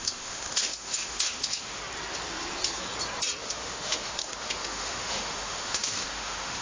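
A metal pick clicking and scraping against cast-iron bungeoppang (fish-shaped bread) molds as they are worked, flipped and opened, a run of sharp clicks and clacks at uneven intervals. Under it runs a steady hiss of batter cooking in the hot molds.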